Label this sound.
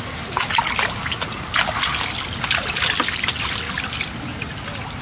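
water splash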